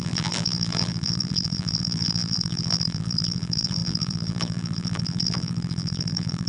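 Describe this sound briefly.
A steady low hum with a fine rapid pulse runs throughout, alongside a steady high-pitched whine. Over it come scattered light clicks and rattles from a spinning reel being cranked to bring in a hooked fish.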